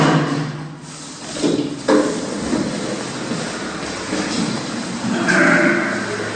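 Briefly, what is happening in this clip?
KONE EcoDisc lift arriving and its sliding car doors opening.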